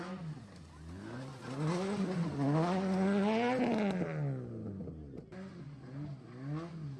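Peugeot 208 rally car's engine revving up and down again and again as the car, stuck in a grassy roadside ditch, tries to drive back out. The highest, loudest rev comes about three seconds in, with shorter revs after it.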